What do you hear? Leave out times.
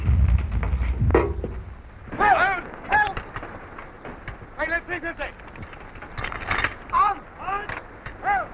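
Indistinct men's voices calling and talking in short bursts, over the steady hiss of an old film soundtrack.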